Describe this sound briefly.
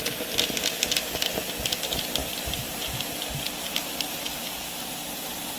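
Cold Sprite poured from a plastic bottle into a blender jar over crushed ice pops, the soda fizzing and crackling as it foams.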